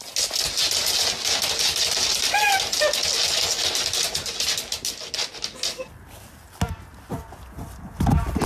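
A small dog's claws clicking and scrabbling rapidly on a hard wooden floor as it strains against a hold on its coat, for several seconds. A loud thump follows near the end.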